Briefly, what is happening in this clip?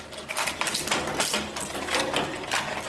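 Plastic remote-control T-rex toy being chewed up by an industrial shredder's steel cutters: a dense, unbroken run of hard plastic cracking, snapping and clattering as the toy's body breaks apart.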